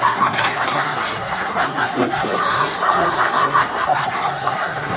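Several people's voices in the background, chattering and laughing over one another.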